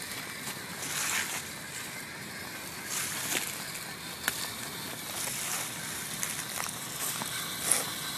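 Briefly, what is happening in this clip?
RC4WD Timberwolf scale rock crawler driving over rock and dry leaf litter.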